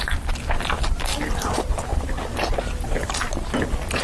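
Close-miked chewing and eating mouth sounds of a person eating rice and curry by hand, with many irregular wet smacks and clicks.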